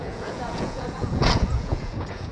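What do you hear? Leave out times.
Mountain bike ridden on paved and cobbled city streets. There is a steady rush of wind on the helmet or bike camera's microphone, and the bike rattles and knocks sharply over bumps.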